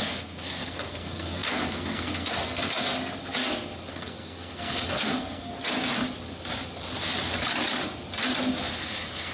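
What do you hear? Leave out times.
Hydraulic excavator's diesel engine running steadily while its bucket chops a felled oil palm trunk.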